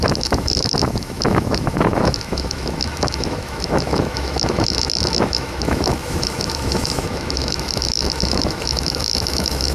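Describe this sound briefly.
Road bicycles racing at speed: wind rushing over the onboard camera's microphone, with tyre and road noise and a constant run of rattles and clicks from the bike.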